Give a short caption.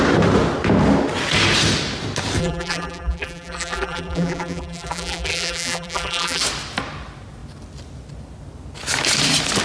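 Irregular thuds and rubbing noise from a phone being handled close to its microphone, with footsteps on a hardwood floor.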